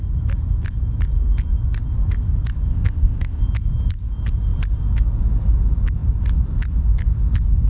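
A runner's footsteps striking the pavement at an even running cadence of about three strides a second, over a steady low rumble of city traffic and wind.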